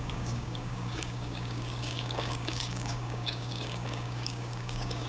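A person chewing a mouthful of udon noodles: faint, soft mouth sounds with scattered small clicks, over a steady low hum.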